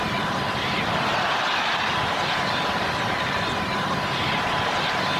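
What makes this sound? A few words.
crowd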